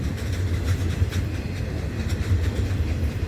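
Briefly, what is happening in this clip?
Double-stack intermodal well cars rolling past, a steady low rumble of steel wheels on rail with occasional faint clicks.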